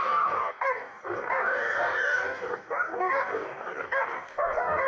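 A hog caught by hunting dogs, squealing, with the dogs barking and yelping around it: a dense, overlapping run of short calls, with longer held squeals at the start and about one and a half seconds in.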